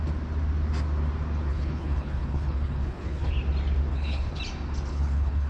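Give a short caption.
Small birds chirping and calling, with steady footsteps on a wooden boardwalk.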